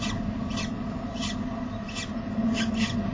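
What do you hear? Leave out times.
A falcon shuffling on the nest-box gravel.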